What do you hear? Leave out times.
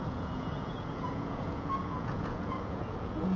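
Steady city road traffic heard from a moving vehicle: a continuous rumble of engines and tyres.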